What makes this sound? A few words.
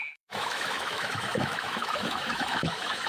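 stream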